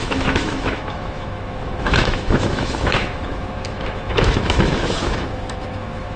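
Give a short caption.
Soft, irregular rustling and shuffling in short bursts, such as exam papers being handled at desks, over a faint steady hum.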